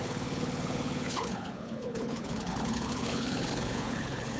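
17 hp Kawasaki V-twin engine of a John Deere LX277 lawn tractor running while it warms up after a cold start. About one and a half seconds in, its note dips, then climbs steadily over the last two seconds as the throttle is moved.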